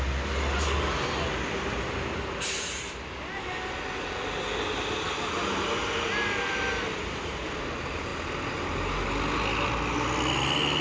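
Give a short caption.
Sinar Jaya intercity coach running close by with a deep diesel rumble.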